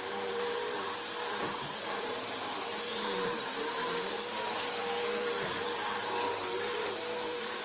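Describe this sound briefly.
Helix Turbo upright vacuum cleaner running steadily while it is pushed over carpet, with a constant motor whine and a suction sound that wavers up and down in pitch.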